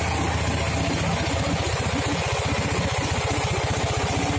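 Small boat engine running steadily at idle, with a rapid, even pulsing beat.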